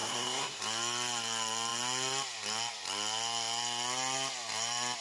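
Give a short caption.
Stihl MS 070 two-stroke chainsaw ripping lengthwise through a jackfruit log.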